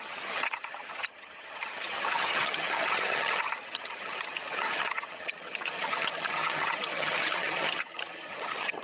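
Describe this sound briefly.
Raindrops tapping rapidly on the camera over a Honda motor scooter riding through floodwater.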